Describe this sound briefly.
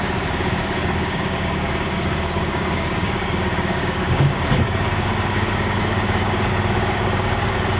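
Underfloor diesel engine of a Bombardier Talent 643 diesel railcar idling steadily while the train stands at the platform.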